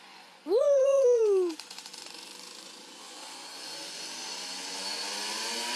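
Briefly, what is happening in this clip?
Dirt bike engine approaching down the street.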